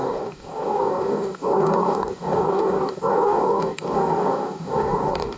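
A swimmer breathing hard and evenly, muffled through an underwater camera housing, each breath under a second long. Faint sharp clicks are scattered through it.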